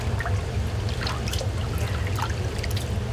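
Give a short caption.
Tap water running into a steel basin, with splashing as boiled udon noodles are rinsed and rubbed by hand.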